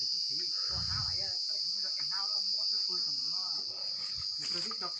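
A steady, high-pitched chorus of insects, with quieter talking underneath.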